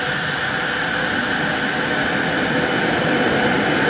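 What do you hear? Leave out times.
Kelana Jaya Line four-car light-rail train, driven by linear induction motors, moving off along the station platform.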